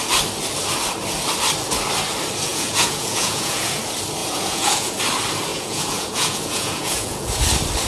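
Plastic-gloved hands kneading a shredded chicken patty mixture in a steel bowl: soft, irregular squishing and rubbing strokes, several a second.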